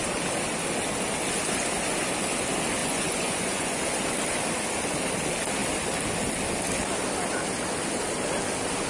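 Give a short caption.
River water rushing steadily over a concrete weir and churning into white water below it, an even, unbroken rush.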